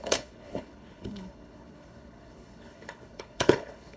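A few short knocks and clinks of a utensil against a stainless-steel mixing bowl, the loudest about three and a half seconds in.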